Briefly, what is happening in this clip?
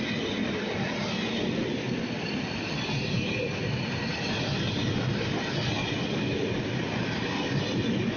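Covered freight wagons of a long goods train rolling past close by: a steady rumble of wheels on rail, with a high wheel squeal that wavers and comes and goes.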